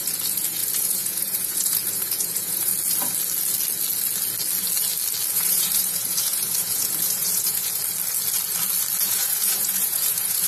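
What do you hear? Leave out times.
Oil sizzling and crackling in a shallow frying pan as stuffed chapati cones shallow-fry, growing slightly louder as more cones are laid in.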